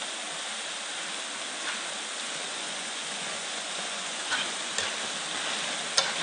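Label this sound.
deep frying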